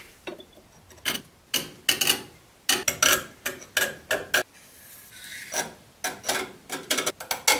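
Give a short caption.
Metal clicks and scrapes as a steel square and a steel flat bar are handled and set against each other.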